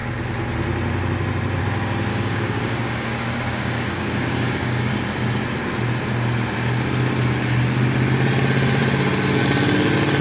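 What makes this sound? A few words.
truck engine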